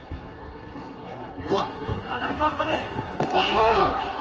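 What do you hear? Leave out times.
Live taekwondo sparring in an arena.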